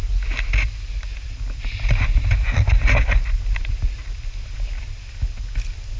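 Wind buffeting a GoPro microphone as a steady low rumble, with scuffs and knocks from footsteps on rock and handling of the selfie stick, the loudest about three seconds in.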